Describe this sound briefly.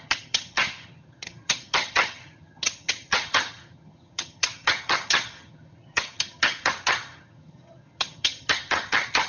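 Hand claps in a clapping game: sharp claps and hand-on-hand slaps in quick runs of about four to seven, with short pauses between the runs.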